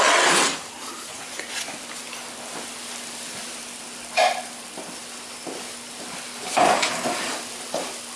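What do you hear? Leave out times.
Dishes and kitchenware being handled and set down.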